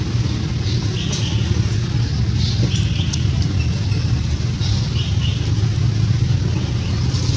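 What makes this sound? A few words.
engine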